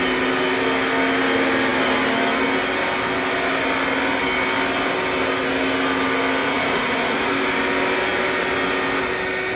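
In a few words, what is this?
vacuum cleaner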